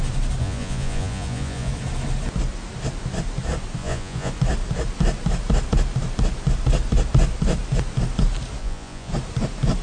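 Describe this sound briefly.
Prismacolor colored pencil scratching on drawing paper in quick short strokes, hatching fine strands of dog fur.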